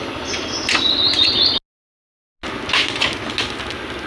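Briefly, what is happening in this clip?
Wood fire crackling under a pan, with scattered sharp snaps, and birds chirping.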